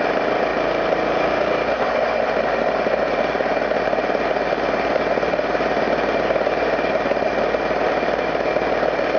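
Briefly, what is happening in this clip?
Engine and road noise from a vehicle driving steadily along a road, with a constant high whine over it.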